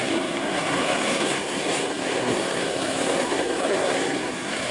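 Lifted pickup truck's engine revving hard under load as it plows through a mud pit, its pitch rising and falling.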